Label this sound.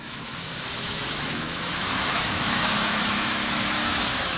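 SUV engine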